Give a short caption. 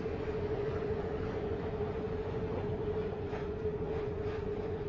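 Canal tour boat's motor running steadily with a constant whine, heard from on board.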